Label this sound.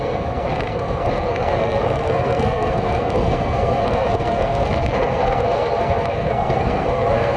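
bicycle riding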